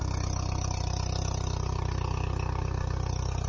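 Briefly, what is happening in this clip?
Mercury 60 hp four-stroke outboard on flushing muffs being started.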